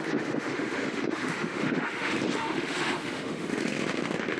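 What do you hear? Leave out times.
Busy street traffic of motorbikes and tuk-tuks: a steady mix of small engines running and passing, with a fast rattling putter.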